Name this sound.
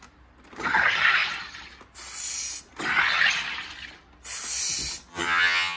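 soda maker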